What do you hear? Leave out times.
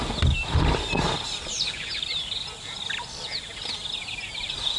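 Wild birds chirping, a dense run of short, high, quickly falling calls.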